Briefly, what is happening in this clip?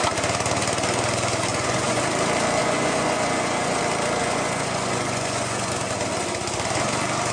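Small Honda gasoline engine driving the air compressor pump.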